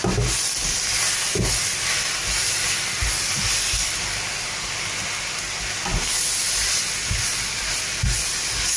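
Spinach and garlic sizzling in olive oil in a frying pan, stirred with a wooden spoon that knocks against the pan a few times.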